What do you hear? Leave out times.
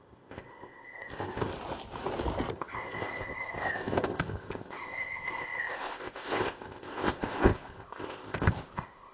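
Plastic packaging rustling and crinkling as it is handled and unwrapped, with scattered knocks of items being picked up and set down.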